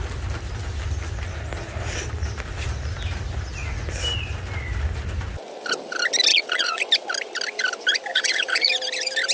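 Small birds chirping over a faint low ambient rumble. A few thin chirps come in the first half. About five and a half seconds in, the rumble drops away and a quick, busy run of high chirps follows.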